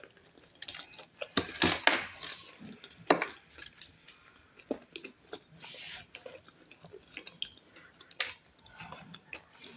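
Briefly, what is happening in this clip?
A person chewing and biting crusty toasted bread up close, with irregular crunches and small crackles as pieces are torn and bitten.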